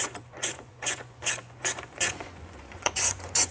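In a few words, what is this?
ratchet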